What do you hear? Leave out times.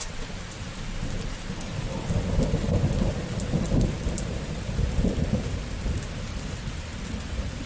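Steady rain falling, with rolling thunder rumbling low underneath.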